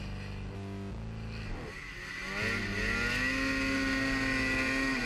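Snowmobile engine running, then revving up about two seconds in with a rising pitch and holding at high revs while riding through deep powder.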